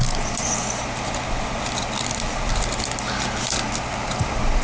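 Pokémon trading cards being handled: faint, quick clicks and light rustling of card stock, with a soft low bump right at the start.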